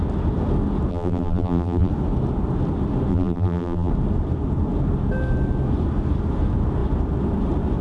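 Steady low rumble of road, tyre and engine noise heard inside a car's cabin while cruising at highway speed. A brief faint beep sounds about five and a half seconds in.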